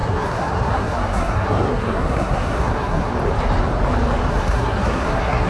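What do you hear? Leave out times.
Steady traffic noise from the George Washington Bridge roadway, even and unbroken with no single event standing out.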